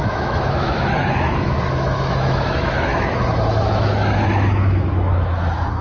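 Low, steady engine drone of a distant diesel locomotive, its pitch shifting a little partway through. A rushing noise swells and then fades over it.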